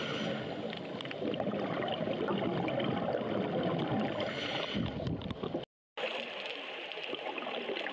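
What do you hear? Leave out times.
Underwater sound picked up through a diving camera: a steady rushing and gurgling.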